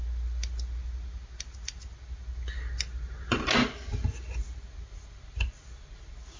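Small fly-tying scissors snipping stray fibres off a dubbed perch fly: a few faint clicks, then one much louder sharp snip or clack about three and a half seconds in, and two softer clicks near the end.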